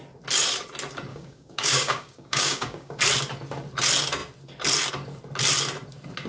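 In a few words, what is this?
hand tool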